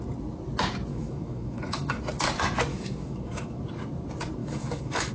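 Small sharp clicks and taps of a screwdriver working at the RAM slot of a 2006 MacBook Pro's aluminum case, as the second memory stick is freed: one click about a second in, a quick cluster of louder clicks around the middle, and one more near the end.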